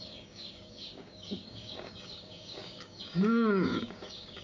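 Small birds chirping faintly and repeatedly throughout. About three and a half seconds in comes one loud, short "mmm" from a person tasting food, its pitch rising then falling.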